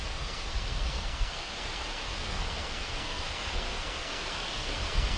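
Steady wind through grass and tree leaves, with a low rumble of wind buffeting the microphone that swells in gusts, most strongly near the end.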